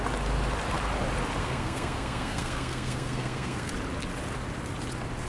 Kalamaja park (former cemetery) - A sonic walk and deep listening to Kalamaja 1 (from Kai Center)
Recorded with a Zoom H4N Pro, pointed at the ground while walking together with 17 other people
A sonic walk and deep listening to Kalamaja - organised by Kai Center & Photomonth, Tallinn on the 3rd of November 2019.
Elin Már Øyen Vister in collaboration with guests Ene Lukka, Evelin Reimand and Kadi Uibo.
How can we know who we are if we don't know who we were?... History is not the story of strangers, aliens from another realm; it is the story of us had we been born a little earlier." - Stephen Fry